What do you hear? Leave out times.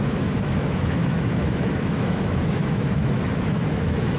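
Long freight train of loaded double-deck car-transporter wagons rolling past: a steady, loud noise of steel wheels on the rails that does not let up.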